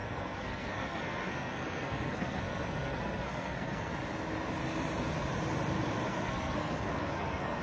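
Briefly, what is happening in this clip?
Steady road traffic on a multi-lane road.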